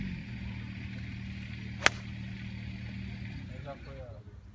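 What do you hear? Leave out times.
A golf driver striking a ball off the tee.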